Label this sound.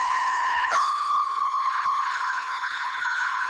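screaming person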